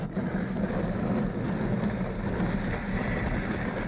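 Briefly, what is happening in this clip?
Steady rushing rumble of a dog-drawn rig running over packed snow, with wind on the microphone.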